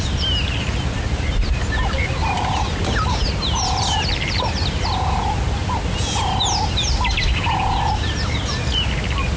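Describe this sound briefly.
Wild birds chirping and calling, many short high chirps throughout.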